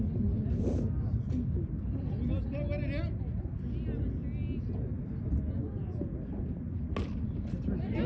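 A single sharp crack of a softball bat hitting the ball, about seven seconds in, over faint distant voices.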